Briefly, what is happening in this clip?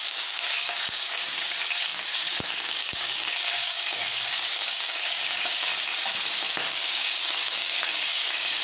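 Sliced pork frying in hot oil in a frying pan: a steady, dense sizzle with a few sharp pops.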